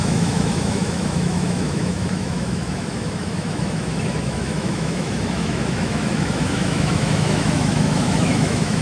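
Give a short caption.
Steady traffic noise from a nearby road.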